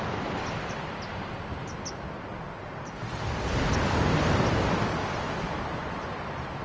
Ponso no Tao, Taiwan - In the beach
sound of the waves, In the beach
Zoom H2n MS +XY